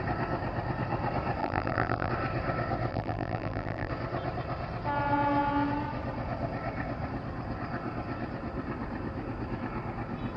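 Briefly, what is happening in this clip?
ALCo-built WDG-3A diesel locomotive's 16-cylinder engine chugging hard, a rapid, even throb that runs on steadily.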